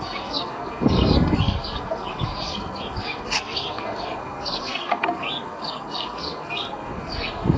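Small garden songbirds chirping and twittering in a dense, quick stream of short high notes, with a brief low rumble about half a second in and again near the end.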